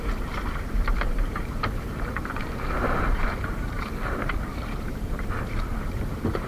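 Sea water washing and lapping around a small outrigger fishing boat, with scattered small splashes and clicks as a wet net is hauled in over the side by hand. A denser splash comes about two and a half seconds in.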